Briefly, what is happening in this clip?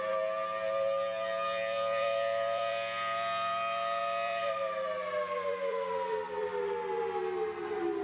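Federal Signal Thunderbolt 1000T rotating outdoor warning siren sounding the attack signal.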